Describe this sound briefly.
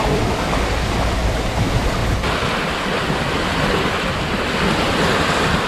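Water rushing and splashing along a sailboat's hull as it sails upwind at almost 6 knots, with wind buffeting the microphone; a steady rush with no engine.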